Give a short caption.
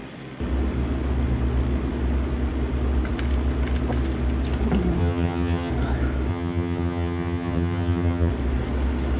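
A steady low hum fills the room, with faint scattered clicks and smacks from a man chewing food.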